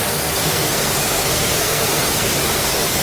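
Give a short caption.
Dal-processing machinery around a Meyer color sorter running: a loud, steady hiss with a low machine hum beneath it.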